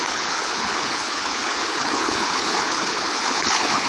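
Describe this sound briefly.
Shallow, fast-flowing river rushing steadily over its bed, with a strong current.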